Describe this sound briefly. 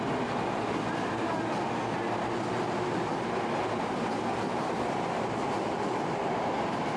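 Osaka Metro 10A series subway train pulling out of an underground station, its cars running past with wheel and rail noise and some clickety-clack.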